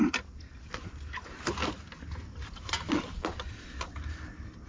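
A handful of sharp clicks and light knocks from an old small-engine generator being handled and turned over by hand, most of them in the first three and a half seconds.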